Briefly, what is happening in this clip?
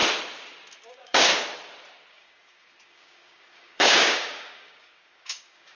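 Four single gunshots from a handheld firearm, fired one at a time at uneven intervals. Each ends in a long echoing tail off the walls of an indoor shooting range.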